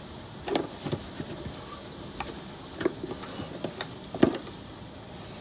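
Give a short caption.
Kitchen clatter of cooking: scattered knocks, taps and clinks of utensils and dishes.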